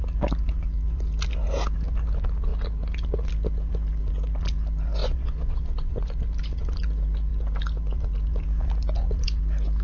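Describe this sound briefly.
Close-miked wet chewing and smacking of raw salmon sashimi, with many irregular sharp mouth and lip clicks, over a steady low hum.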